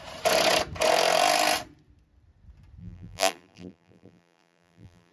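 Cordless impact driver running a bolt into a chipper shredder's stand in two short bursts, the second about a second long, followed by a single sharp knock and some light clatter.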